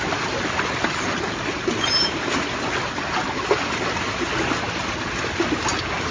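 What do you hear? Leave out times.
Water trickling and lapping around an aluminium canoe, as a steady soft wash with small scattered ticks.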